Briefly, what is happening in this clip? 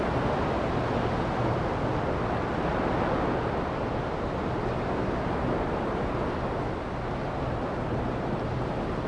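Ocean surf washing onto a shore.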